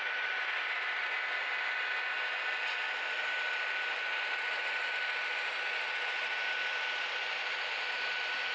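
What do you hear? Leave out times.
H0-scale model train running past, a BNSF diesel locomotive hauling coal hoppers: a steady mechanical whir with a constant thin high whine, from the model's motor and wheels on the rails and its DCC sound decoder's diesel engine sound through a small speaker.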